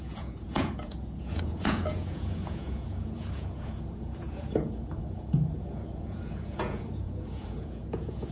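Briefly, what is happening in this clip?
A few light clicks and knocks as hands work soft dough in a glass bowl.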